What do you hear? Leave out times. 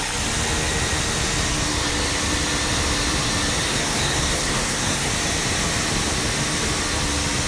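Corded power drill boring a hole into a wall, running loud and steady without a break.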